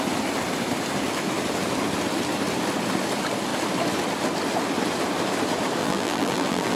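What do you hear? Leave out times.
Spring water gushing in a thick sheet over a rounded boulder and splashing onto the rocks below: a steady, unbroken rushing.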